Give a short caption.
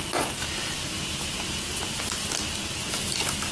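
Scattered small clicks and taps of hard plastic parts being handled as an amplifier and its antenna connection are fitted onto a DJI Phantom remote controller.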